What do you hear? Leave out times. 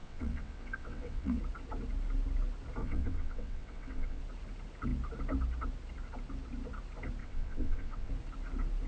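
Water sloshing and splashing against a small boat's hull, uneven with occasional louder splashes, over a low rumble.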